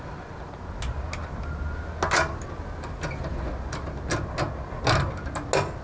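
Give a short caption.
Wheel bolts being threaded into the hub and snugged with a wrench: scattered metal clicks and taps.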